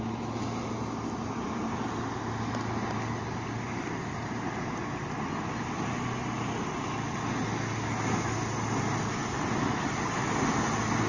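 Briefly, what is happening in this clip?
Bayliner 2655 cabin cruiser running under power as it passes, a steady low engine drone over the rush of its hull through the water.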